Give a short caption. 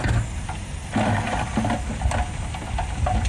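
Dump truck's engine running as its hydraulic hoist tips the loaded bed up and soil begins sliding out over the tailgate.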